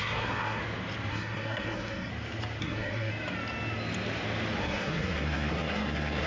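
A motor vehicle engine running steadily in the background, swelling louder about five seconds in, with a sharp click about one and a half seconds in.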